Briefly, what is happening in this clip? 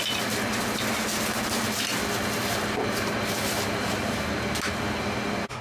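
Packing material being stripped off a rifle: crinkling and rustling of foil-faced bubble insulation, cardboard and plastic wrap, with scattered sharp knocks and taps.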